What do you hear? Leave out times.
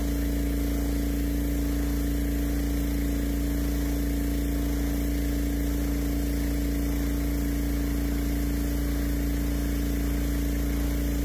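Pressure washer running steadily, its spray hissing against a concrete slab.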